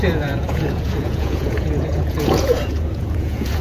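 A voice speaking briefly twice over a steady low hum.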